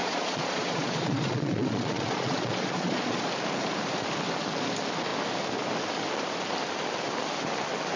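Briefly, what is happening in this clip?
Heavy rain falling steadily, with water pouring off roofs onto the ground.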